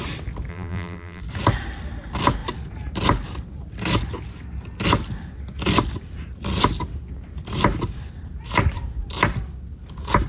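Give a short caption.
Knife chopping on a cutting board.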